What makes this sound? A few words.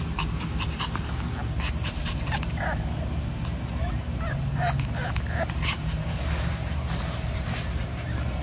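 puppy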